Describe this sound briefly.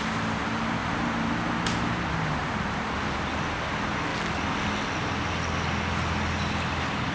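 A motor vehicle's engine hum over steady road-traffic noise.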